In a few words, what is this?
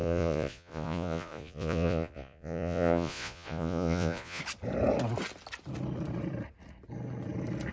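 dog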